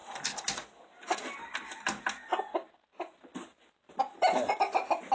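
Rooster clucking, with a quick run of short, loud clucks near the end. A few sharp knocks come about half a second in.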